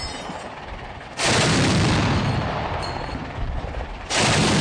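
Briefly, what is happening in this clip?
Twin-barrel 23 mm anti-aircraft autocannon, a ZU-23-2 mounted on a truck, firing long bursts.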